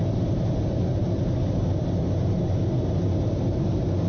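Steady in-flight cockpit noise of an L-39 Albatros jet trainer, its single turbofan engine running, heard from inside the canopy.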